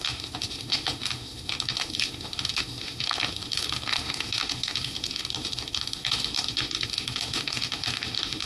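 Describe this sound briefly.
Fireplace crackling: a dense, irregular run of small snaps and pops, over a faint steady low hum.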